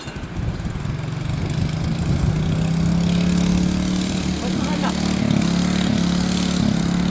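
Small engine-driven water pump comes up to speed about a second in, then runs steadily, pumping river water through its hose.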